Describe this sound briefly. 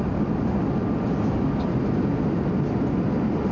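Steady roar of jet engines and rushing air heard inside an Airbus airliner's passenger cabin on its approach to landing.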